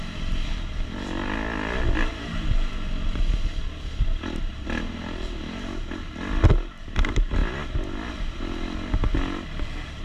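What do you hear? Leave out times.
KTM 250 SX two-stroke dirt bike engine racing, its revs climbing and falling over and over as the throttle is worked.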